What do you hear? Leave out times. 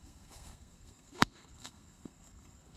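A golf iron striking balls off the grass one after another.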